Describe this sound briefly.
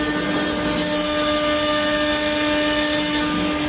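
CNC router spindle running with a steady whine as the bit cuts MDF board, with hissing cutting noise.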